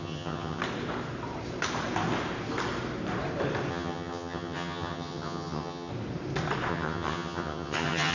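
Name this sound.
table tennis ball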